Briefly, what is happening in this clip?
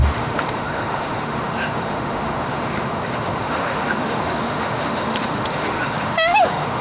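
Black swans and their cygnets calling while feeding on the water.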